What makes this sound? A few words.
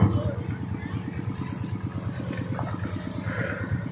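crop sprayer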